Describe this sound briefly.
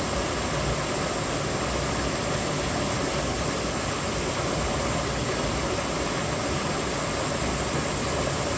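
Mountain stream rushing, a steady, unbroken sound of running water.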